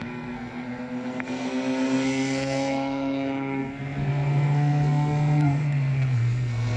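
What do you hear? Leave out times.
Small four-cylinder race cars (Spec Miata and B-Spec) running at speed on a wet circuit.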